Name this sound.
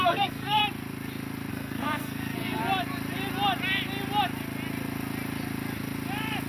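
shouting voices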